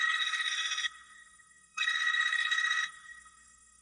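Telephone ringing: a rapid trilling ring about a second long, sounded twice two seconds apart, with a third ring starting near the end.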